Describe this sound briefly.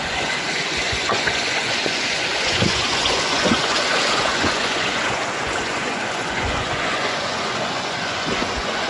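Shallow mountain creek running over rocks, a steady rushing of water, with a few sharp clicks of loose stones knocking underfoot.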